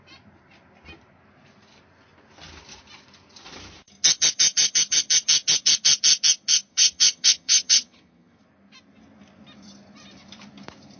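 Budgerigars calling: a rapid run of loud, sharp, high-pitched calls, about five a second, starting about three and a half seconds in and lasting nearly four seconds, with faint small chirps before and after.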